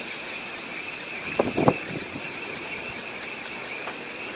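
Spinning reel being cranked by hand to retrieve a metal jig, with faint ticks over a steady high hum. A short knock, doubled, just under two seconds in is the loudest sound.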